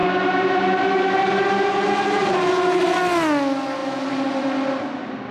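Aston Martin Vantage GT3's 6.0-litre V12 on open exhaust at full throttle, held at steady high revs as it approaches. The note falls sharply about three seconds in as the car goes by, then fades as it pulls away.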